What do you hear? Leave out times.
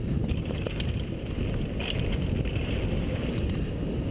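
Foes downhill mountain bike rolling down a dirt forest trail: tyres rumbling and the bike rattling.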